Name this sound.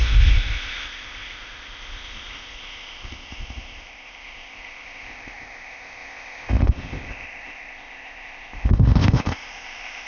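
3D printer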